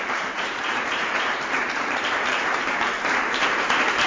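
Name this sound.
applause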